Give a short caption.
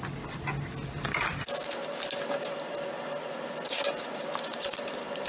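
Scattered light clicks and taps of thin plastic soda-bottle pieces being handled and pressed together during gluing.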